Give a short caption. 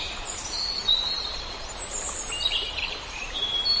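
Birds chirping off and on in short high calls, over a steady low rumble and hiss of background noise.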